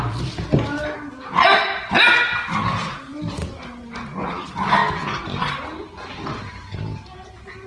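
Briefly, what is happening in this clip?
A puppy and an older dog playing, with scattered barks and yips.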